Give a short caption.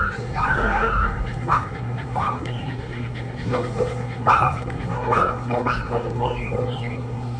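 A small dog yipping and whimpering in short, high calls.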